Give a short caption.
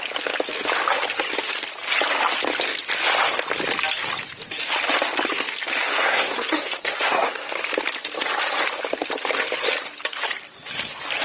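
Hands squelching and sloshing raw chopped goat head meat with turmeric and water in a large metal basin, a rough wet churning.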